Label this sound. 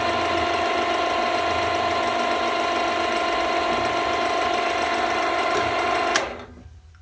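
drill press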